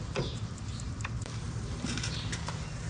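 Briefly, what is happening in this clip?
A wooden stir stick knocks and scrapes in a plastic cup while two-part flotation foam is mixed and poured.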